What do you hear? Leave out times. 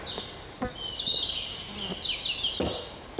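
Axe chopping wood.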